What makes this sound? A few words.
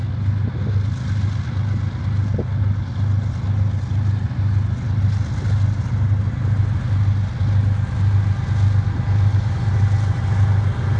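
locomotive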